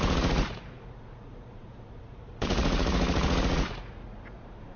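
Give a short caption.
Scattered knocks and a loud thump.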